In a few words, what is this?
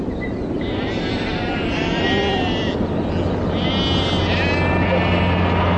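sheep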